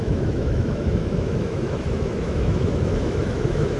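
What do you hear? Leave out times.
Ocean surf breaking and washing up the beach in a continuous rush, with wind buffeting the microphone.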